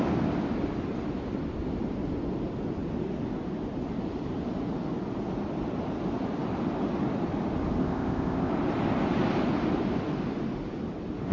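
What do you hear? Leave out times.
Wind buffeting the microphone over open sea noise.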